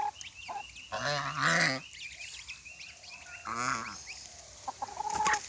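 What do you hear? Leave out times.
Domestic geese calling repeatedly with short nasal honks, over the high peeping of their goslings.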